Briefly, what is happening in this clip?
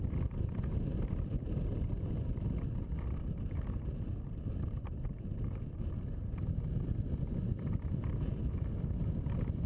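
Wind from the glider's airflow buffeting the microphone of a camera mounted on a hang glider's wing in flight: a loud, steady low rumble.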